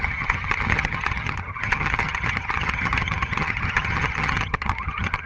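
Radio-controlled car driving fast through snow, with a steady rush and a dense crackle of snow spray hitting the car and the camera.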